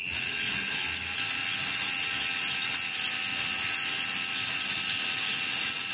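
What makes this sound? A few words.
toy motor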